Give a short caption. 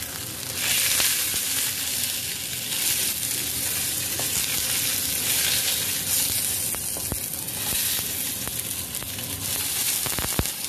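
Whole fish sizzling steadily in hot oil in a stainless steel wok as it browns, with a wooden spatula pressing and scraping it against the pan.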